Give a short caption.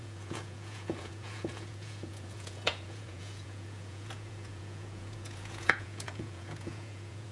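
Kitchen knife cutting through the crisp baked crust of a chicken pie on a ceramic plate: scattered sharp cracks and clicks as the blade breaks the crust and knocks against the plate, over a steady low hum.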